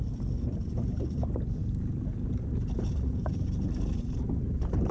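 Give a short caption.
Steady low rumble of a boat on open sea, with scattered light clicks and knocks.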